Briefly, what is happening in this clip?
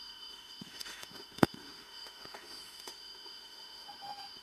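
Crickets chirping in a steady, pulsing high trill, with a few sharp clinks of glass jars, lids and a metal ladle.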